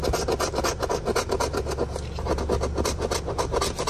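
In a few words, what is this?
scratch-off ticket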